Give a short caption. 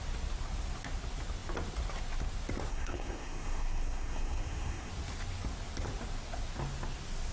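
Computer keyboard keystrokes and clicks, separate and irregularly spaced, as code is typed and edited, over a faint low hum.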